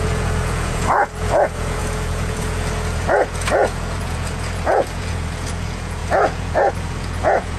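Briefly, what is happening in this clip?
A dog barks about a dozen times, mostly in quick pairs.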